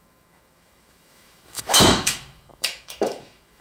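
A driver's clubhead striking a golf ball at about 107 mph club speed: one sharp, loud crack about two seconds in with a short ringing tail, followed by two softer knocks about a second later.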